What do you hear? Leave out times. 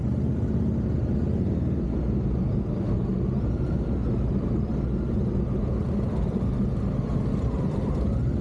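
Honda Africa Twin CRF1100's parallel-twin engine running under light throttle, its pitch wavering up and down a little as the rider works the throttle.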